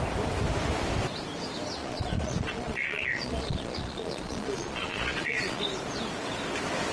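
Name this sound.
bird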